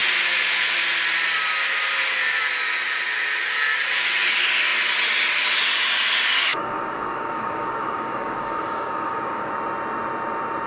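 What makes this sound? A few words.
angle grinder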